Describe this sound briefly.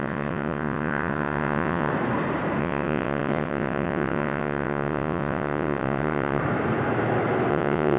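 International semi trucks' diesel engines pulling loaded trailers away, the engine note rising and dropping several times as they accelerate and shift through gears, over a steady road and trailer rumble. The sound changes abruptly a few times.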